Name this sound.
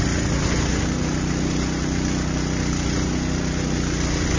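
water pump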